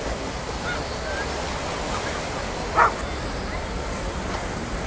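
Beach ambience: surf washing on a shingle shore as a steady hiss, with a short loud cry about three seconds in.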